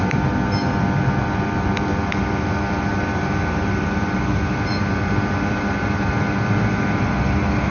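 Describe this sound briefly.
Small DC electric motors of a home-built remote-controlled lawn-mower robot running with a steady hum, a lower drone switching on and off as it drives. A few sharp clicks come through at scattered moments.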